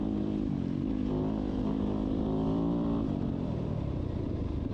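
Off-road motorcycle engine running under way, its pitch dropping and rising a few times with the throttle.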